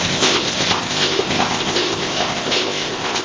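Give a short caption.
Instant-noodle packaging line machinery running: a steady mechanical din from the film-fed wrapping machine and conveyors.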